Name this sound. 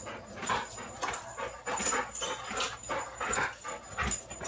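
dog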